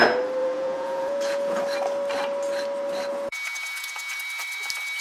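Piston rod of an old hydraulic ram being slid in and out of its cylinder by hand; the bore has been sanded free of corrosion and one set of seals removed. A steady whistling tone rises in pitch at the start and holds for about three seconds, then changes abruptly to a fainter, higher thin tone.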